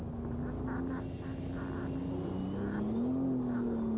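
Jet ski engine running at speed with a steady tone that rises briefly about three seconds in, over rushing water and spray off the hull.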